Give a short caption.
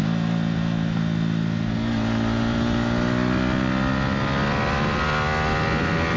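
Yamaha R15 V3's 155 cc single-cylinder engine heard from on board, revving hard through the gears: its pitch climbs under acceleration and drops when the throttle is rolled off or a gear is changed, again and again.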